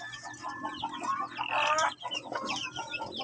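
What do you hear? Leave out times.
Chickens clucking and chirping, over a run of sharp clicks from a Boston Roundhead rooster's beak pecking pellet feed in a bowl.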